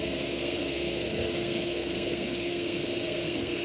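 Steady hum of operating-room equipment, with a constant low tone.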